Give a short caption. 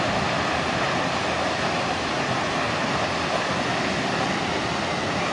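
Tall waterfall falling in two streams down a rock cliff: a steady rush of falling water.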